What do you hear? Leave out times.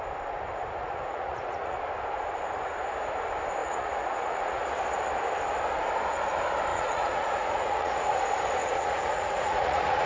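Newag Dragon E6ACT electric freight locomotive hauling a train of loaded tank wagons, approaching. Its running noise and wheels on the rails grow steadily louder as it nears.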